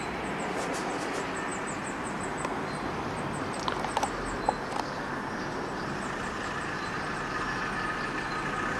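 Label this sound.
traffic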